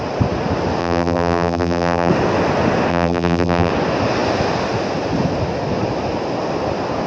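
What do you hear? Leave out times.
Ocean waves breaking and washing up on a sandy beach, a steady rushing surf that swells and eases.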